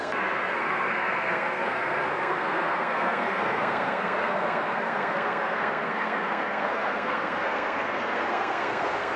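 A Boeing 737-800 airliner's CFM56-7B jet engines running as it flares to land, a steady rushing engine noise that starts abruptly about half a second in.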